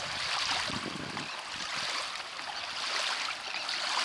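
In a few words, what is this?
waves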